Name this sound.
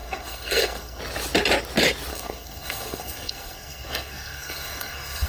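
footsteps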